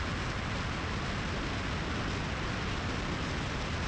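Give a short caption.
Steady rush of wind and road noise on a camera riding along on a moving motorcycle, an even hiss with a low rumble of engine and tyres beneath it.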